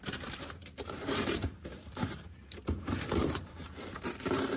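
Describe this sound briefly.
Cardboard shipping box being opened by hand: packing tape ripping and cardboard flaps tearing and crinkling in a string of irregular sharp rips and rustles.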